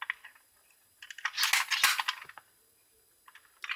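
Plastic toy figure being handled close to the microphone: a few faint clicks, then a short burst of clicking and rattling with two sharper clicks about a third of a second apart, near the middle.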